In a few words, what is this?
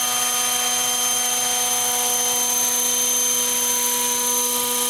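RC helicopter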